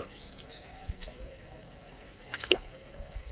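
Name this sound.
insects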